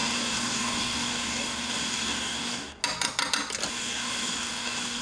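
Electric espresso grinder running, grinding coffee beans straight into a portafilter. A few quick knocks break the steady whir about three seconds in, then it runs on and stops shortly before the end.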